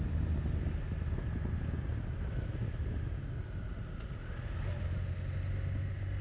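Motorcycle engine running steadily, with a low hum under a rush of wind noise on the microphone while riding.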